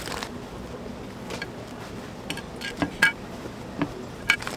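Kitchen knife clinking and tapping on a ceramic plate while a sausage is cut and pushed onto wooden skewers: about eight sharp, scattered clicks, the loudest a little past halfway.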